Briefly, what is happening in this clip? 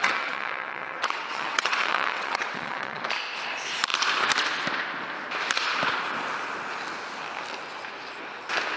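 Ice hockey skate blades scraping and carving across the ice, with sharp clacks of stick and puck against pads, ice and boards.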